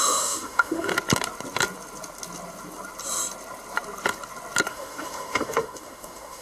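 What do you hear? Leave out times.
Scuba regulator breathing heard underwater: about five breaths, each a hiss through the regulator and a rush of exhaled bubbles, with scattered sharp clicks in between.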